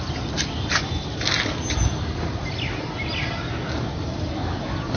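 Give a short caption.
Small birds chirping, with short calls and quick pitch flicks scattered all through, over a low steady background rumble.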